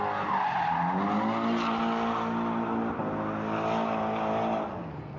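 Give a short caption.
Drift cars practicing on a track: engines revving up and down while tyres squeal through long slides.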